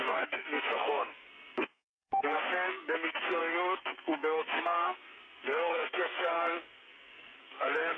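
Speech only: a military commander's subtitled statement in a language other than Romanian. It sounds thin and radio-like, with a brief dropout about one and a half seconds in.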